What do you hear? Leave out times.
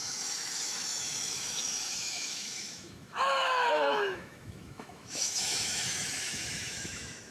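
A woman blowing up an inflatable swim buoy by mouth.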